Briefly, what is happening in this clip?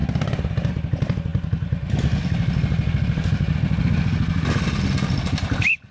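Vintage trials motorcycle engines running at low revs while ridden through a section, the pitch rising and falling with the throttle.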